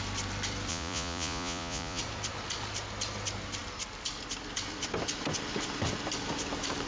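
Car engine idling with a steady light ticking about three times a second; about five seconds in, a few sharp clunks as a car door is unlatched and swung open.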